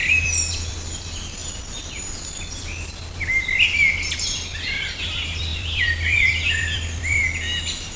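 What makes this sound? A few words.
songbird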